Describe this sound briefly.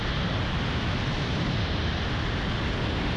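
Wind rushing over the microphone of a camera carried in wingsuit flight at high airspeed: a loud, steady rush with no breaks.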